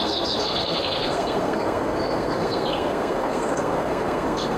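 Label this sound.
bird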